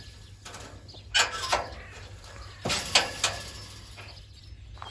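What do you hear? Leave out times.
A series of sharp knocks and rustles.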